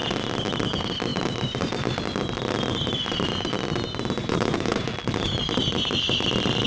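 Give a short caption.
Consumer firework cakes firing in rapid succession, a dense stream of pops, bangs and crackling bursts.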